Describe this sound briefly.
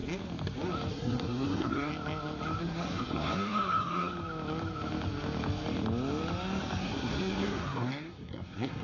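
Stunt motorcycle engine revving up and down again and again as the bike slides in circles, with tyres squealing on the tarmac.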